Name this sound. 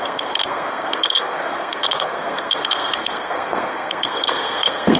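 stream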